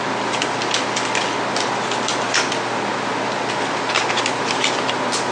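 Small plastic clicks and taps of a CD jewel case being handled and turned in the hands, the sharpest about two and a half and four and a half seconds in, over the steady hiss of an air conditioner and a fan on low.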